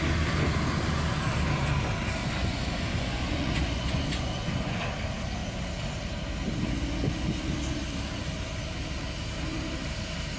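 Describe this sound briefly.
Heavy diesel engines of a Hitachi ZW310 wheel loader and dump trucks running as the loader works the sand pile, with the engine noise rising and falling and scattered sharp knocks.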